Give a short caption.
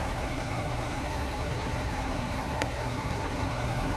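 1956 Ford Thunderbird's 312 cubic-inch Y-block V8 idling steadily through its dual exhaust.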